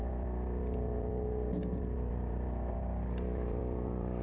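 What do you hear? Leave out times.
Party boat's engine running steadily, a low, even drone with a stack of steady tones.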